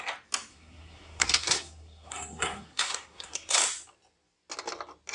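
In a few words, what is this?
plastic casing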